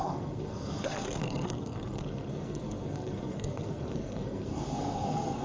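Freshly blended lemon-and-kiwi juice poured from a blender jug into a glass: a faint liquid trickle with a few light clicks.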